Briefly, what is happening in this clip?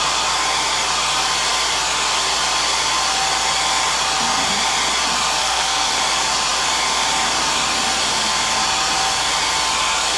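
Handheld hair dryer running steadily, blowing on wet chalk paste through a silk-screen transfer to dry it. A faint steady whine rides over the even rush of air.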